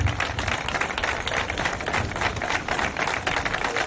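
Audience applauding steadily, many hands clapping together.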